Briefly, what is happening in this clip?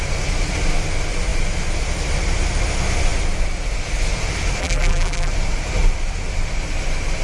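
A bus driving on a rain-soaked highway, heard from inside the cabin: a loud, steady low rumble of engine and tyres with a hiss of rain and road spray.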